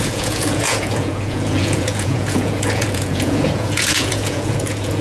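A fork cutting through crisp puff pastry and soft mascarpone cream, with a sharp click about half a second in and a short crunchy crackle near the end, over a steady low hum.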